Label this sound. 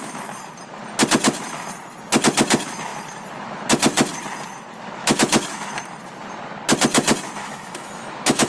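machine gun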